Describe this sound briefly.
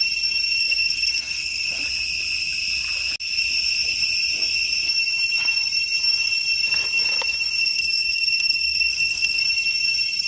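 A steady, high-pitched insect chorus droning without a break, with faint scattered clicks and knocks beneath it.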